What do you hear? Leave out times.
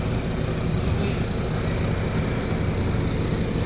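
Steady engine and road noise of a moving bus, heard inside the passenger cabin: an even, unbroken drone with a low hum.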